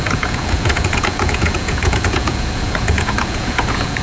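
Typing on a computer keyboard: a quick, irregular run of key clicks as a short line of text is entered.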